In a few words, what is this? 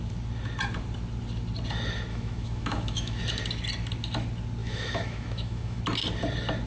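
soldering work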